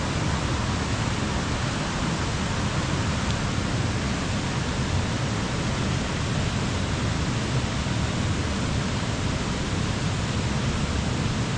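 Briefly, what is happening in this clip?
Stream water rushing, a steady, unbroken noise.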